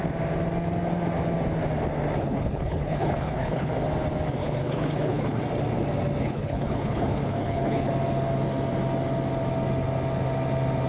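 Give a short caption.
Arctic Cat Jag 440 snowmobile's two-stroke engine running at steady speed.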